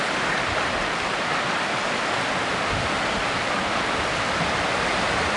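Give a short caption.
Steady rush of the sea washing and breaking on the rocks below the cliffs, with a low, uneven wind rumble on the microphone.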